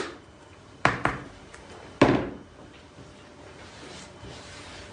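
Three knocks, about a second apart, of a plastic mixing bowl against a wooden tabletop as flour is shaken out of it; the third is the loudest. Then a faint rubbing as a hand pushes a well into the heap of flour.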